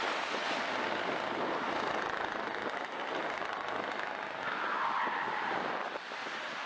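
Scania V8 tanker truck driving past on a wet motorway: a steady, loud rush of engine and tyre spray, with a brighter engine note swelling about four and a half seconds in.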